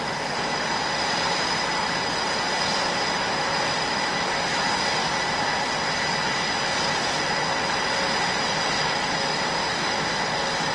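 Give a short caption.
Twin jet engines of a Blue Angels F/A-18 Super Hornet running at ground idle after start-up. A steady rushing noise carries several steady high whining tones.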